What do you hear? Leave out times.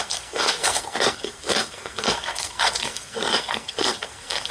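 A person chewing crunchy kimchi.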